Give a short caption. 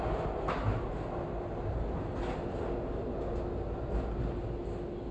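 Subway train running through a station into the tunnel, heard from the front of the leading car.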